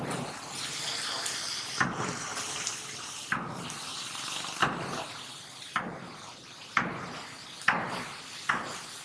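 A series of short, sharp knocks or taps, about one a second at uneven intervals, each dying away quickly, over a faint steady hiss.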